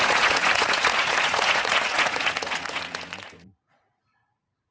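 Crowd applause, dense clapping with some cheering voices, much louder than the room; it dies away and stops about three and a half seconds in.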